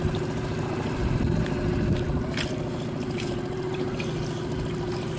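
Small boat's outboard motor running steadily at an even pitch, with wind on the microphone.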